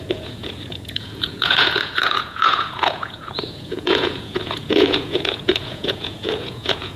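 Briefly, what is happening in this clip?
A person biting and chewing a bar of white edible slate: sharp, dry crunches as pieces snap off, coming in bunches with quieter chewing crunches between.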